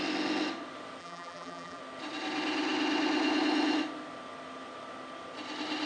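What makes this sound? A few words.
wood lathe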